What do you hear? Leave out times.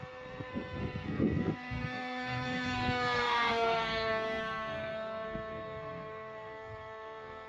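Magnum XL 25 two-stroke glow engine of an RC model plane droning in flight.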